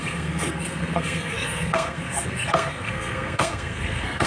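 Large butcher's knife chopping pork on a round wooden chopping block: about five sharp, irregularly spaced chops, with a couple of lighter taps between them.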